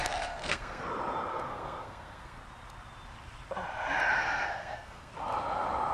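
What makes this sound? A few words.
breathing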